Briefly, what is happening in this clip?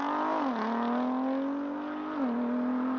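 Sports car engines accelerating hard through the gears: the engine note climbs and drops back at each upshift. There are three runs.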